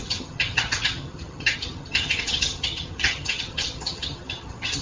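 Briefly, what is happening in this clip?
Mustard seeds popping and crackling in hot coconut oil in a clay pot: a dense, irregular run of sharp little pops. This is the tempering stage, the sign that the oil and the clay pot are now well heated.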